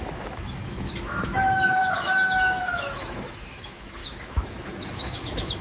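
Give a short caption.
Songbirds singing.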